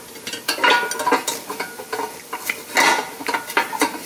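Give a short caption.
Painted pressed-steel toy truck parts clinking, tapping and rattling against each other as they are handled and fitted together, in irregular clusters of light metallic clanks.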